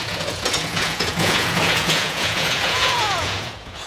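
A steady mechanical rumble and rattle, fading near the end, with a short falling tone about three seconds in.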